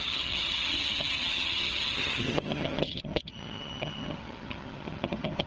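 Haas Super Mini Mill 2 automatic tool changer cycling forward to the next tool pocket: a steady hiss for about two and a half seconds, then a quick run of clunks and clicks, with a brief thin tone and a few more light clicks toward the end.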